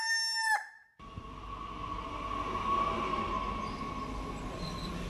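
A rooster crowing, its long held final note cut off abruptly about a second in. Steady outdoor background noise follows, with a faint steady hum.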